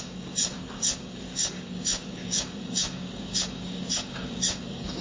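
Cold welding machine's torch firing a rapid run of pulsed spot welds along a sheet-metal seam: a short, sharp hissing crackle about twice a second, some ten in a row, over a steady low hum. The pulses stop shortly before the end.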